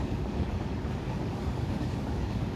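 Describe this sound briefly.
Open box wagons of a fast freight train rolling past close by: a loud, steady rumble and clatter of steel wheels on the rails.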